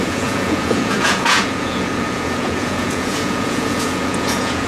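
Steady background hum, with two short scraping strokes about a second in.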